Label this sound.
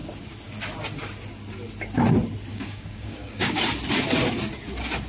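thumps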